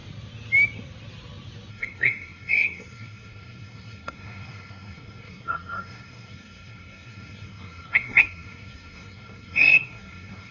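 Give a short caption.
Ducklings peeping.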